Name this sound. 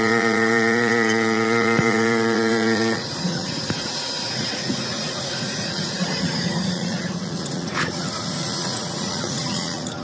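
machine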